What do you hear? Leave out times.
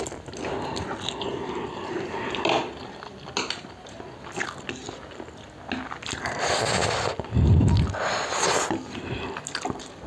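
Slurping and chewing of spicy instant noodles eaten with chopsticks, in irregular wet smacks and sucks.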